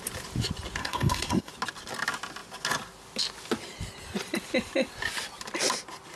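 A small flat-bladed screwdriver prying at a clip-in plastic dashboard air vent, giving irregular clicks, taps and scrapes as the vent slips and is levered out of its clips.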